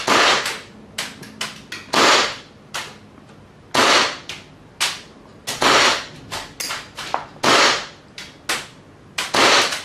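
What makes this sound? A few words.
airsoft pistol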